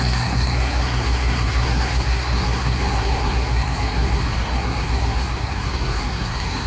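Diesel tractor engine running steadily, with a fast, even low throb.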